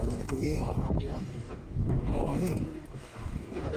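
Wind rumbling on the microphone aboard a small fishing boat at sea, with people's voices talking over it as a fish is hauled up on the line.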